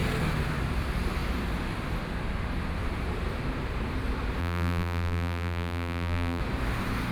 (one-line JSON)
{"title": "Xinsheng N. Rd., Zhongshan Dist. - in the Street", "date": "2014-01-20 14:21:00", "description": "walking in the Xinsheng N. Rd., Traffic Sound, Construction Sound, Next to the school, Binaural recordings, Zoom H4n+ Soundman OKM II", "latitude": "25.06", "longitude": "121.53", "timezone": "Asia/Taipei"}